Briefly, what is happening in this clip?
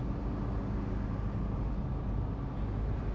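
Diesel tractor engines running steadily, with strong wind rumble on the microphone.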